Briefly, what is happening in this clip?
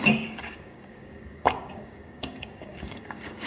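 Chai cups being hand-washed at a steel kitchen sink with a sponge and rubber-gloved hands: scattered ceramic clinks and knocks.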